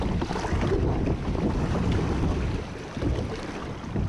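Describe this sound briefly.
Water rushing through a shallow creek riffle around a kayak, with wind buffeting the microphone.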